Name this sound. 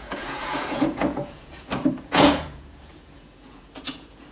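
air fryer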